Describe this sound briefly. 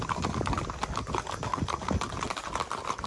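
Hoofbeats of a gaited molly mule clip-clopping on a concrete street as it is ridden at a steady, even gait, the strikes running on without a break.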